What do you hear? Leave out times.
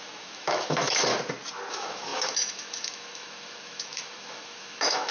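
Handling a new ignition lock cylinder and its metal keys out of a cardboard parts box.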